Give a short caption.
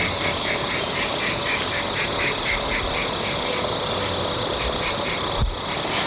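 Wetland ambience: a steady hiss and faint hum.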